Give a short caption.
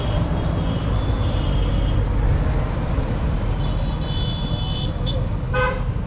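Street traffic heard from a moving cycle rickshaw: a steady low road rumble.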